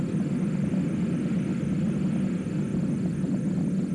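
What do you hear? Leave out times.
Steady low rumble of a Zenit rocket's engines heard from far off as it climbs away, unbroken and level throughout.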